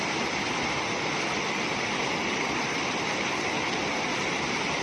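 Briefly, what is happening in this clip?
Rushing water of a small mountain stream cascading over rocks, a steady, even noise.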